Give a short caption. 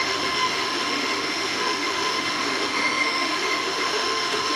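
Electric stand mixer running, its paddle beating flour into a crumbly butter-and-sugar cookie dough.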